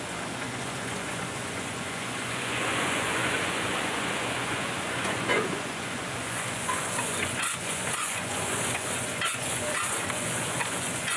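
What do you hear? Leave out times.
Chestnuts and hot black roasting stones churning in a motor-stirred iron roasting pan, sizzling as mizuame syrup is added.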